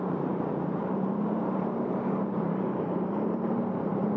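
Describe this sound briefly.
Motorcycle engine running while riding, its pitch rising and falling over and over with the throttle, over a steady rush of road and wind noise.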